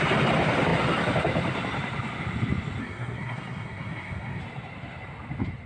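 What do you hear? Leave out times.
Passenger train hauled by a diesel locomotive passing close at speed.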